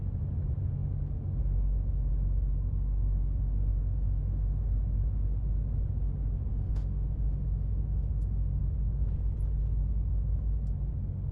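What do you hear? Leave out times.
Inside the cab of a 2021 MAN TGX 18.470 truck on the move: its straight-six diesel runs with a steady low drone.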